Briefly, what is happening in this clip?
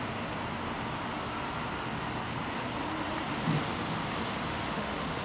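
Steady city street traffic noise: a continuous hum of passing cars and urban background.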